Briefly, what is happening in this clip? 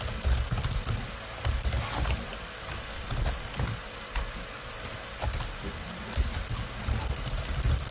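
Typing on a computer keyboard: irregular key clicks.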